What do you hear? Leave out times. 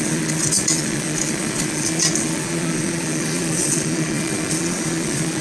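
Metal tongs clinking and scraping against a baking dish as baked bread rolls are lifted off it, with several sharp clinks spread out over a steady low hum.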